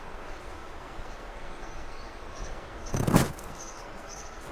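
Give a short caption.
Outdoor ambience of a snowy forest: a steady hiss and low rumble with faint bird chirps.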